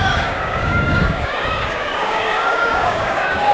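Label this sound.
voices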